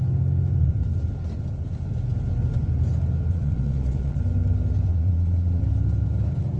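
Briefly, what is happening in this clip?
Inside an ADL Enviro400MMC double-decker bus under way: a steady low engine and driveline rumble, its note repeatedly rising and dropping back as the bus pulls along.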